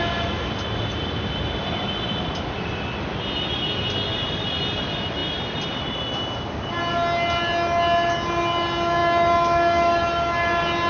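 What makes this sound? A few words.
horn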